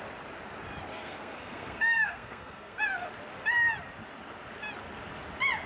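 A series of short, honk-like animal calls, about six of them at irregular intervals, each brief with a pitch that arches and falls. The loudest come near the middle.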